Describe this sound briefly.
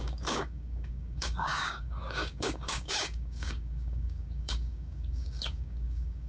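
Close-up eating of passion fruit.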